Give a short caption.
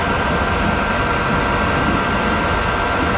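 Automatic ramen cooking machine running: a steady mechanical drone with a constant high whine, while ramen boils in a paper bowl on its hot plate.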